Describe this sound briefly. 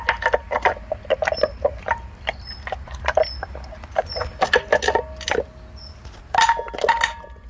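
Labrador retriever eating dry kibble and treats from a stainless steel bowl: steady crunching and chewing, with kibble and teeth clinking against the metal bowl.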